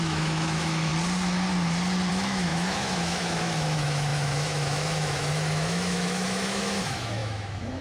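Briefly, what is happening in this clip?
Limited Pro Stock pulling tractor's turbocharged diesel engine running flat out under load on a pull. The engine note wavers up and down through the pass.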